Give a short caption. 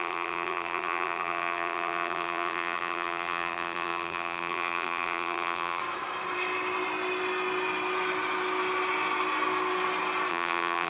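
MTH HO-scale Clinchfield Challenger model train running on the layout track.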